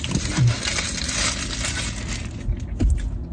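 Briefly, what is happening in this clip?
Close-up chewing of a cheeseburger slider.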